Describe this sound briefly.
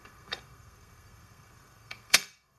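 Plastic parts of a toy sewing machine being handled and fitted together: scattered small clicks and taps.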